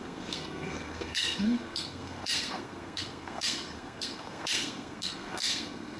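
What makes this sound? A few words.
knife on cutting board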